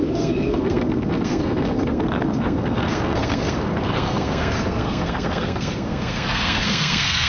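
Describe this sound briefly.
Wind buffeting an action camera's microphone at skiing speed, mixed with skis running and carving on wet snow.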